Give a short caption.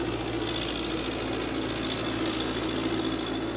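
Diesel engine of a Jonyang wheeled excavator running steadily while it digs and loads garbage.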